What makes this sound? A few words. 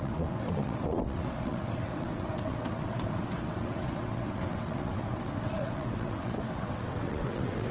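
ratchet wrench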